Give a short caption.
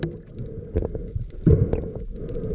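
Muffled underwater sound heard through a camera housing while swimming over a reef: water sloshing and gurgling.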